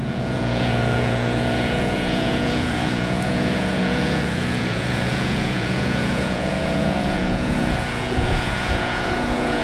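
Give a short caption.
Small petrol engines of lawn equipment running steadily with a strong low hum.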